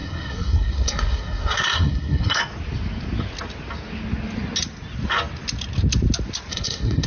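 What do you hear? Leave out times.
Wind buffeting the microphone, with scattered metallic clanks and rattles as a dirt bike is pushed up the ramp of a Mototote M3 hitch carrier and settles into its wheel chock.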